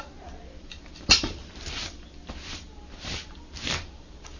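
Whole leather hides being handled and slid over a pile of skins: a sharp knock about a second in, then four or five rustling swishes of leather.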